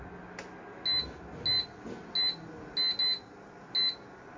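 Induction cooktop's control panel beeping as its buttons are pressed to switch it on: six short high beeps, two of them close together, with a single faint click about half a second in.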